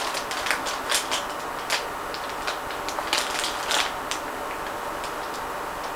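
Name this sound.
plastic bag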